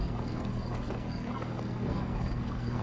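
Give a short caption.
Old Town Sportsman 106MK kayak under way on its Minn Kota electric drive: a steady motor hum with water washing along the hull.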